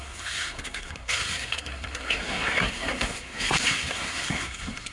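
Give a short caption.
Cardboard boxes and plastic-wrapped goods being handled and shifted while rummaging through a dumpster: irregular crinkling, rustling and clatter, with a few sharper knocks.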